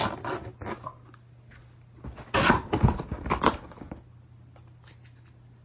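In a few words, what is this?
scissors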